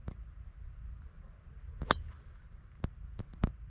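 A golf driver striking a teed ball: one sharp crack with a brief ring about two seconds in, followed by a few fainter clicks, over a low wind rumble on the microphone.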